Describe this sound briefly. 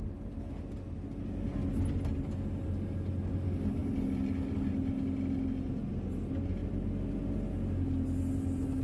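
Wheeled excavator's diesel engine running under load while the boom and bucket dig, with a whine that rises and falls in pitch as the hydraulics work, heard from inside the cab.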